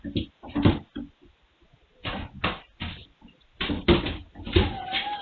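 Five-week-old Magyar Vizsla puppies clambering over a wooden ramp and hollow plastic play shells: an irregular run of knocks and thumps. A puppy gives a short whine near the end.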